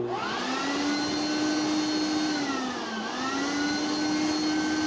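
Earthwise corded electric blower switched on: its motor and fan start with a whine that climbs quickly to a steady speed, briefly drops in pitch about halfway through and picks back up, then winds down with a falling whine near the end. The blower runs normally after its teardown and reassembly.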